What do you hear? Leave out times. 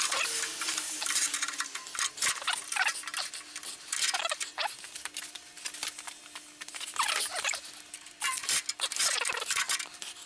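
Irregular light clicks, scrapes and knocks from setting up the Charnwood B350 bandsaw's rip fence by hand on its rail, over a faint steady hum.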